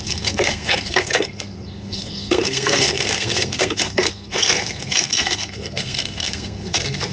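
Plastic zip-lock bags of small parts crinkling and rustling as they are handled, with irregular small clicks and knocks of the parts.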